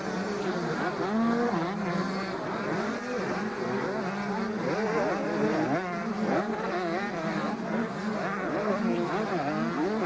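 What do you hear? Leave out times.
Several motocross bikes racing on a dirt track, their engines revving up and down with pitch constantly rising and falling as they overlap.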